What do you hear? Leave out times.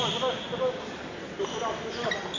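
Table tennis ball clicking sharply off bats and the table in a rally, with busy hall noise of other players and voices.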